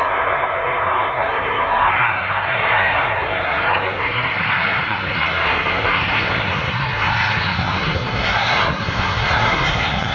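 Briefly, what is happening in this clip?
Airbus A320's twin jet engines at take-off thrust during the take-off roll and climb-out.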